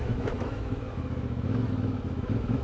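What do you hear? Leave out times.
CFMOTO 450MT's parallel-twin engine running at low revs.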